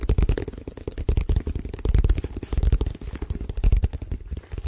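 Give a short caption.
Very fast fingertip tapping and scratching on a dark case held right against the microphone, with dull thuds as it is handled.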